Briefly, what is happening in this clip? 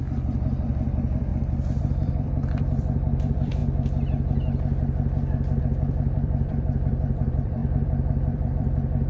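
A vehicle engine idling steadily with an even, fast pulse.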